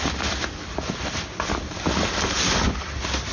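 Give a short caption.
Fabric drawstring bag being handled and pulled open: soft rustling and small taps of cloth.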